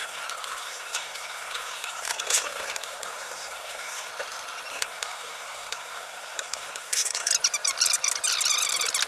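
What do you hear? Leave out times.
Pen-plotter robot's stepper motors running with a steady whine of several tones, broken by long stretches of fast, crackly ticking as the XY gantry moves the marker quickly about the paper.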